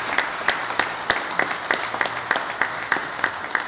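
A small group applauding: many hand claps, with single sharp claps standing out above the rest.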